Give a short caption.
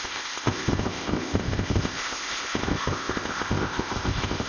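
Fireworks display going off close by.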